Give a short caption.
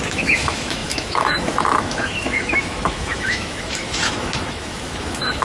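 Fairly faint, scattered bird calls and chirps from a mixed flock feeding on the ground: many short, sharp notes, several sliding down in pitch, coming irregularly one after another.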